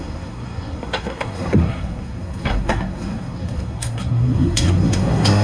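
Hand tools working on the rear strut bolts: scattered light clicks and knocks, the sharpest about one and a half seconds in. A low hum builds up toward the end.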